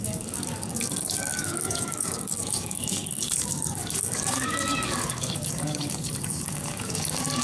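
Tap water running in a steady stream into a pot of rice and red lentils, splashing and bubbling as the grains are rinsed.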